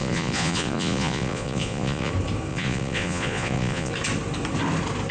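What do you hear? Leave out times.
Tournament hall with many short, sharp, irregular clicks and taps of draughts pieces being set down and game clocks being pressed at several tables, over a low murmur of room noise.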